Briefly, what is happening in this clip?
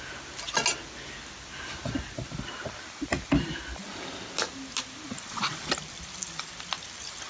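Sparse small clicks and taps from handling things at a table.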